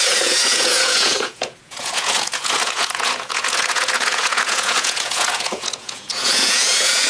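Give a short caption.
Electric drill with a paddle mixer running at low speed, stirring thinset mortar in a plastic bucket. It whirs steadily and stops or slows several times before running again.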